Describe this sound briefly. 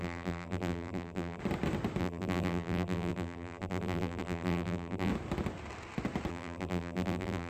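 Fireworks barrage: aerial shells and firecrackers going off in a dense, continuous rattle of bangs and crackling, with a few brief lulls.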